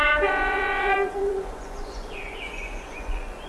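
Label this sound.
train horn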